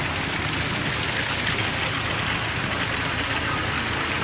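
A bus engine running low under a steady hiss.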